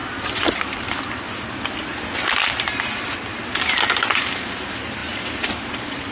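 A macaque biting and tearing into a piece of fruit with its peel on: short crackly crunching bursts, one at the start, a weaker one just under half a second in, the loudest a little past two seconds in, and a rapid cluster around three and a half seconds in.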